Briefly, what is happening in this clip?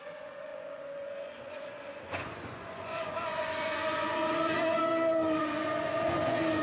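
McLaren-Mercedes Formula 1 car's V10 engine at high revs, pitch rising and falling with throttle and gear changes.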